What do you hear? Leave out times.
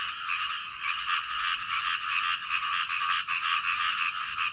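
Chorus of many frogs calling at once, their rapid pulsed croaks overlapping into one continuous sound.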